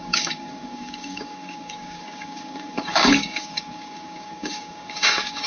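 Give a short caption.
Kitchen utensils and dishes clinking and knocking while marinated fish pieces are handled in a plastic bowl with a spatula.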